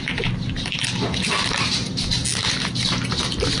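Foil trading-card booster-pack wrapper crinkling in the hands as the torn pack is worked open and the cards pulled out: a run of small, irregular crackles.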